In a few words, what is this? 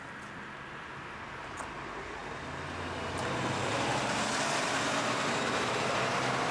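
bus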